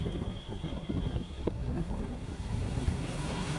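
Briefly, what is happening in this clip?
Steady rumble of engine and road noise from a vehicle driving through dense city traffic.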